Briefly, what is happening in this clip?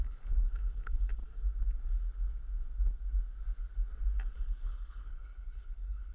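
Wind buffeting the microphone of a camera riding fast down a groomed ski run, a heavy gusting rumble, with the scrape and hiss of edges sliding over packed snow.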